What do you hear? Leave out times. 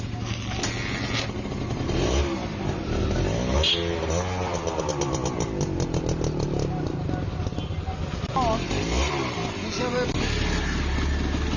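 Honda H100S single-cylinder two-stroke motorcycle engine running on its modified carburettor.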